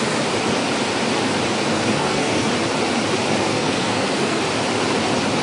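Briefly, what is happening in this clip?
Small waterfall pouring and splashing over rocks into a pool: a steady, even rush of water.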